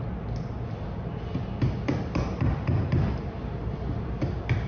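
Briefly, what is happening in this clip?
Hammer tapping a small socket to drive the pilot spool assembly out of a plastic pump center block. A few scattered knocks come first.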